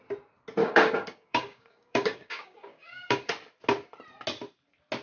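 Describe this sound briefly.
Dry firewood logs and branches knocking and clattering as they are picked up, broken and tossed onto a pile.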